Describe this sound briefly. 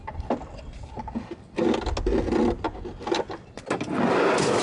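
Clatter and rustling of food packages and cooking gear being handled.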